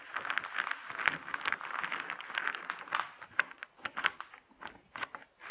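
Small wooden discs clacking against each other and scraping on the table as hands push and shuffle them around: a dense clatter that thins to scattered clicks in the last couple of seconds.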